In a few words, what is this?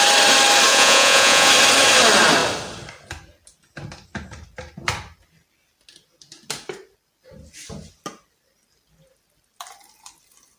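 blender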